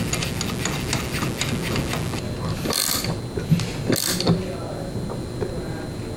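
Hand ratchet turning a bit socket on the impeller mounting bolts of a leaf blower. Faint small clicks at first, then two short bursts of ratchet clicking about a second apart, a little past the middle.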